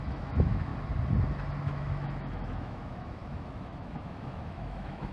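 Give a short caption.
Small narrow-gauge diesel shunting locomotive's engine running at low speed as it creeps forward over the yard trackwork.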